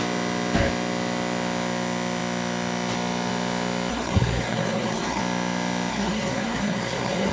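Steady electrical hum on the microphone feed, made of many held tones, with faint soft knocks about one second and four seconds in.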